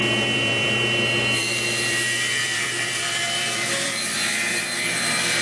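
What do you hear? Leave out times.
A few clicks and knocks.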